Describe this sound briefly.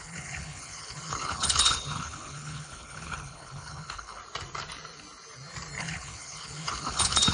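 Battery-powered Plarail toy tram (Iyo Railway Moha 50) running on plastic track, its small motor buzzing and its wheels clattering over the track.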